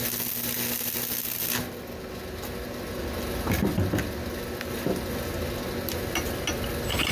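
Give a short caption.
Electric arc welding: the steady crackle and hiss of a stick-welding arc laying beads on a steel tube, stopping and restarting a few times with short pauses.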